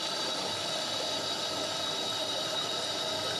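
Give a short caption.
Water tap running at full flow and pouring into a small plastic model toilet, filling its bowl to test whether the trapway drains.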